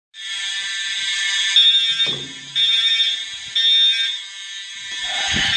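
Building fire alarm sounding: a loud, harsh tone that starts suddenly, holds steady for about a second and a half, then surges louder about once a second.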